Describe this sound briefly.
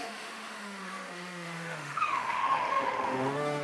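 Rally car at full stage pace through a corner.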